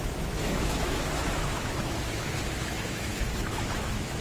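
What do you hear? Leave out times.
Small sea waves lapping and washing over a rocky shoreline, with wind buffeting the microphone.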